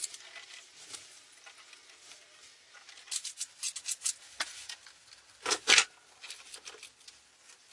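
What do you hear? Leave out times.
Light clicks and knocks of stones and tools being handled.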